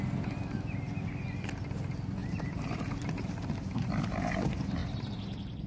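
Steady low wind rumble on the microphone, with a short horse call about four seconds in. The sound cuts off abruptly shortly before the end.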